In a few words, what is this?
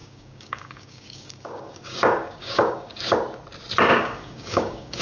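knife chopping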